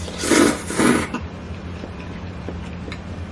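A person slurps thin wheat noodles (janchi guksu) from a bowl: two short, loud slurps about half a second apart near the start, then a few faint clicks.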